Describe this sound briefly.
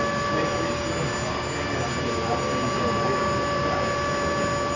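A steady background hum and hiss with a constant high whine.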